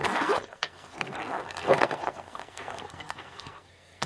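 The zipper of a nylon Condor EMT pouch being drawn open in a few rasping pulls, fading off near the end as the pouch is fully unzipped.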